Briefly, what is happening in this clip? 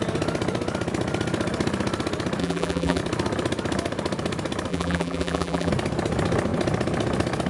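Bamboo train (norry) running along the rails: a loud, rapid, continuous clattering rattle of the wheels and platform on the track, with its small engine running underneath.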